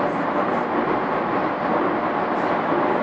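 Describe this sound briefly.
Docklands Light Railway train running on its track, heard from inside the front car: a steady rumble of wheels on rail under a constant motor whine, with occasional faint clicks.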